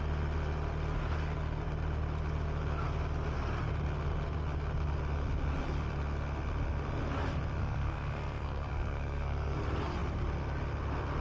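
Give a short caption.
Honda Beat scooter's single-cylinder engine running at a steady cruise, heard from the rider's seat as a steady low hum mixed with wind and road noise.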